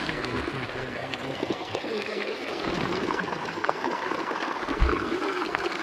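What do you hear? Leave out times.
Stream water running and trickling steadily, with a few soft low thumps.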